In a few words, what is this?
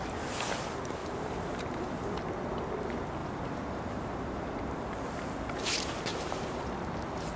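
pot and spoon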